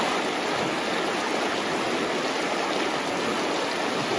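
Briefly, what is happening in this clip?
Steady rushing of a fast, shallow river flowing past its gravel bank.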